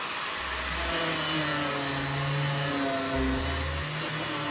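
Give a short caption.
DeWalt angle grinder cutting through a stripped metal bow-eye fitting, its pitch wavering as it bites under load.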